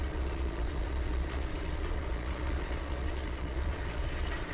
Ta'Zuta quarry, Dingli, Is-Siġġiewi, Malta - quarry ambience
Ta'Zuta quarry, operates a ready mixed concrete batching plant and a hot asphalt batching plant, ambience from above
(SD702, DPA4060)
Ħad-Dingli, Malta, 6 April